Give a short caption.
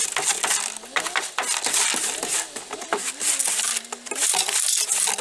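Push broom sweeping out the wooden bed of a pickup truck: bristles scraping over the boards, with small bits of scrap metal and debris clinking and skittering in quick, irregular clicks.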